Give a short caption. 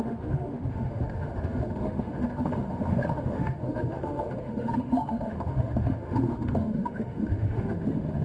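Muffled underwater rumbling and bubbling picked up by a submerged camera, steady and without pitch.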